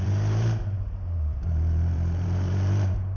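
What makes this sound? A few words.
rotary engine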